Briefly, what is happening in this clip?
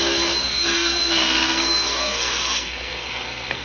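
Table saw running and cutting a mahogany board.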